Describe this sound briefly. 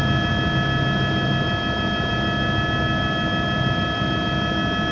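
Steady drone of a helicopter's engine and rotor.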